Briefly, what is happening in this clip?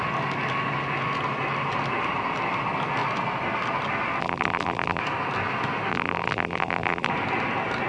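Model railway freight wagons rolling along the layout track: a steady rattling run with scattered clicks at the rail joints.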